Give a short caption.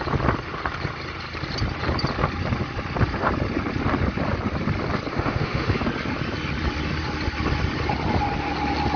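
Small motorcycle engine running while riding over a rocky gravel road, with scattered knocks and rattles as the bike jolts over stones.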